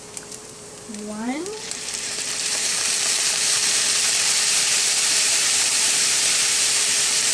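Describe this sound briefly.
Ground meat and diced onion frying in a nonstick pan.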